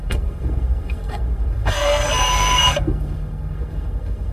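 A 2018 Honda Accord's electric parking brake releases: the motor on the rear brake caliper whirs steadily for about a second, starting about two seconds in.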